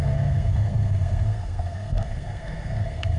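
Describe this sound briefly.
Wind rushing over the microphone of a pole-mounted camera in tandem paraglider flight: a loud low rumble with scattered sharp clicks and knocks.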